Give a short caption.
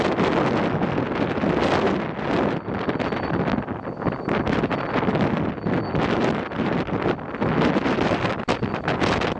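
Wind buffeting the microphone in strong, uneven gusts over a burning wildfire, with dense crackling throughout.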